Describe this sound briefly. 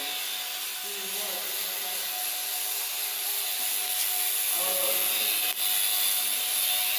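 Micro E-flite 4-Site model plane's small electric motor and propeller giving a steady, thin high whine over hiss.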